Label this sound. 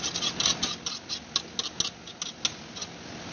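spatula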